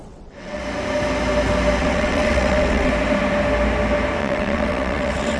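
Electric high-speed passenger train running through a station: a steady rumble and hum with a held tone, growing in about half a second in.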